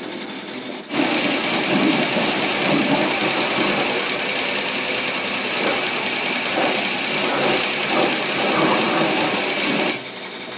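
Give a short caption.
A high-pressure car-wash jet hissing as it sprays water onto a car.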